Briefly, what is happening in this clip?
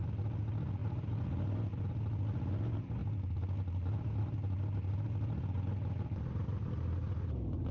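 A 1963 Ford Falcon drag car's engine runs steadily.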